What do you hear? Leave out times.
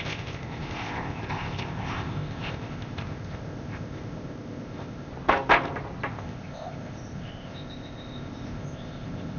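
Long wooden poles knocking and scraping against a concrete patio as a toddler lifts and drags them: a few scattered sharp knocks.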